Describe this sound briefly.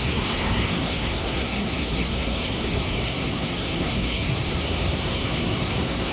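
Steady, distant rumble and hiss of two trains pulling away: an HD300 hybrid shunting locomotive hauling container wagons, and a 115-series electric train on the next track.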